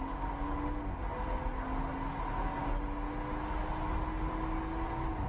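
BMW M140i's turbocharged straight-six, JB4-tuned and fitted with a BCS valved exhaust, heard from inside the cabin under hard acceleration on track. The engine note climbs steadily, dips briefly at a gear change about a second in, climbs again and falls near the end, over a heavy drone of road and tyre noise.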